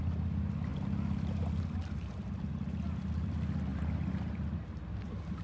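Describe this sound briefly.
Small sea waves lapping and washing over low shoreline rocks, with a steady low hum underneath.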